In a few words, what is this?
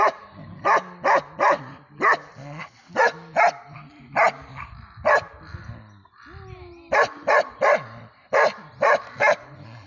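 dog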